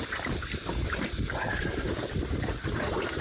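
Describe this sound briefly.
Wind buffeting the phone's microphone in an uneven rumble, with scattered short knocks and rustles from handling the phone as it is moved about.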